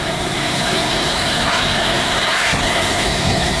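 Steady background hum and hiss, with two brief soft rustles a little before and after the middle.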